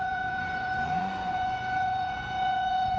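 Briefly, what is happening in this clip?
Outdoor tornado warning siren sounding a test, a loud steady wail held at one pitch with a stack of overtones.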